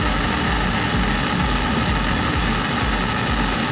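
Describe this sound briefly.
Brazing torch flame hissing steadily on the joint between a refrigerator's capillary tube and filter drier.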